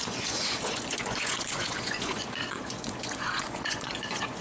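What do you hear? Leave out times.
Close-up eating sounds: people chewing crispy fried chicken, with irregular small crunches and wet mouth clicks and smacks.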